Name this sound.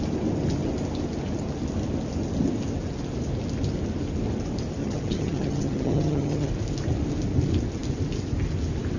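thunderstorm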